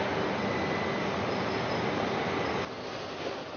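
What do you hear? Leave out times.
Steady machinery noise of a robotic car-body assembly line, a dense hiss and rumble with a faint high whine.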